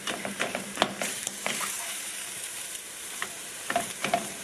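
Ground beef sizzling in a stainless steel skillet while a plastic slotted spatula breaks it up and stirs it, with scattered scrapes and taps of the spatula against the pan. The beef is browning.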